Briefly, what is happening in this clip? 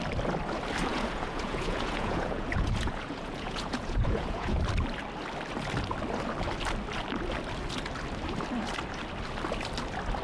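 Rushing water of a small river rapid around a kayak.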